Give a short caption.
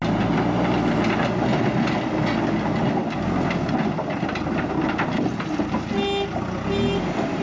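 JCB 3DX backhoe loader's diesel engine running and revving as it works.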